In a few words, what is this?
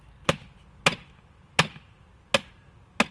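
metal tool strikes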